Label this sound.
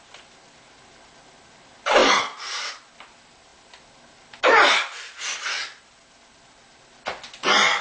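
breathing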